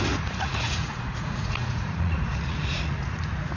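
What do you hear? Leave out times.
Hens clucking as they forage in freshly dug soil.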